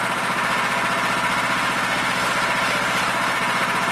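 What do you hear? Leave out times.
Woodland Mills HM126 sawmill's gas engine running steadily, unloaded with the blade out of the cut.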